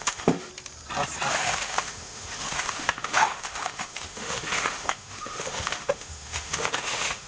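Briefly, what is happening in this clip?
Shovels and hoes scraping and digging into dirt, with soil tipped into a metal wheelbarrow: a run of irregular scrapes and knocks.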